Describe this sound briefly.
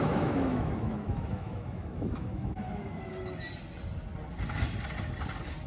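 McNeilus-bodied garbage truck running at the curb with a series of clanks and clatters.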